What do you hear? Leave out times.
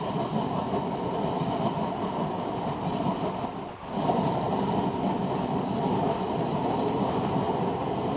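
HO-scale model coal hopper cars rolling along the track.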